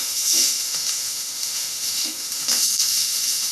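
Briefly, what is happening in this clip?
Potato patties frying in shallow oil on a flat pan, a steady sizzle.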